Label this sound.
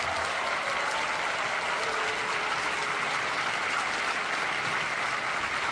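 audience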